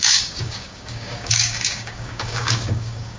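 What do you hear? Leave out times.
Irregular metal clicks and clinks of a hand wrench on the thermostat housing bolts of a Toyota 3.0 L V6 as they are slowly snugged up by hand.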